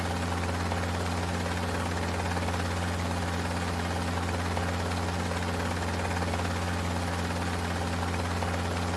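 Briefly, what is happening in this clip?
Helicopter running steadily: a constant deep drone with steady hum tones above it and a rushing noise, unchanging in level throughout.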